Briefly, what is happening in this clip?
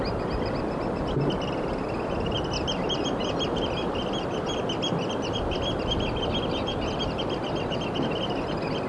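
Seaside birds calling in long runs of fast chattering notes over a steady hiss of background noise.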